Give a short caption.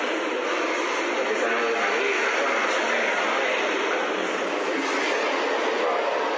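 Steady, loud machinery noise of a postal parcel-sorting warehouse, with two people talking over it.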